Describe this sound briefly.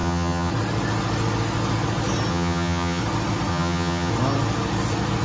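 High-speed automatic plastic T-shirt bag making machine running, its sealing and punching station cycling in a regular rhythmic pulse.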